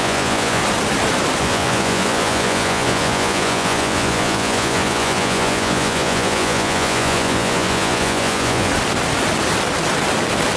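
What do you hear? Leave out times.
Steady, even rushing noise with no distinct events or changes.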